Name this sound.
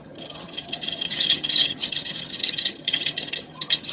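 ghee sizzling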